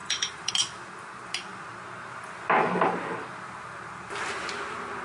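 A metal spoon clicking and clinking against glass while minced garlic is scooped from a jar onto pork in a glass dish: a few light clicks, then two sharp ringing clinks about two and a half seconds in. A faint steady hiss comes up near the end.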